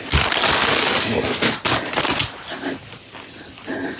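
Clear plastic garment bag crinkling as it is handled, a few sharp rustles in the first two and a half seconds, then it stops.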